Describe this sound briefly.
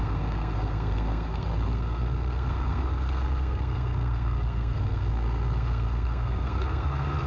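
Microlight trike's engine running loud from the open cockpit during the approach and landing, its note shifting several times as the throttle is changed.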